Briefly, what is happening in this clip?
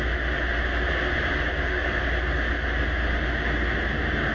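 Steady drone of a faint recording's background noise boosted far beyond its normal level: a low rumble and hum under a wide, even hiss, with no words or distinct clicks standing out.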